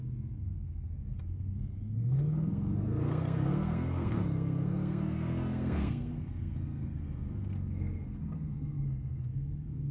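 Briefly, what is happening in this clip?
Dodge Challenger R/T's V8 exhaust with the mid mufflers deleted, revving up and down under driving.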